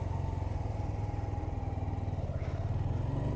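2017 Honda Grom's 125 cc single-cylinder four-stroke engine running in first gear at low speed, its revs rising as the throttle opens about two-thirds of the way through.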